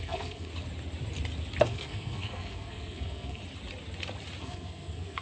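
Water sloshing and splashing around a wading angler as he works a hooked fish into a landing net, with one short, sharper sound about one and a half seconds in.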